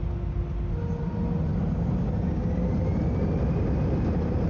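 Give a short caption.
Airbus A319 jet engines heard from the cabin over the wing.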